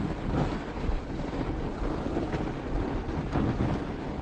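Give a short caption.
Fat-tyre bike riding over packed snow: a steady low rumble of the wide tyres and wind on the microphone, with scattered clicks and rattles from the bike.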